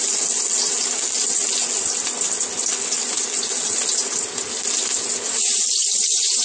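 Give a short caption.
Flour-dusted brinjal (eggplant) slices sizzling steadily in hot mustard oil.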